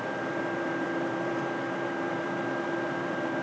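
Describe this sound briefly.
A Peerless tilting-head vertical band saw runs with no workpiece, its drive motor and blade giving a steady hum and whine.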